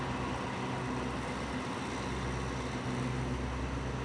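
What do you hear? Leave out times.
Pielstick diesel engine of locomotive 4420 running as it hauls a passenger train past.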